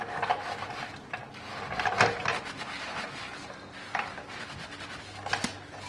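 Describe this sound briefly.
A soapy wheel brush scrubbing the spokes and barrel of an alloy car wheel, in uneven rubbing strokes with occasional sharp knocks of the brush against the wheel.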